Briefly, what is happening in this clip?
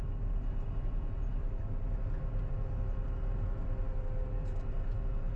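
John Deere 9500 combine running steadily while harvesting soybeans, heard from inside the cab: a constant low rumble with several steady whining tones over it.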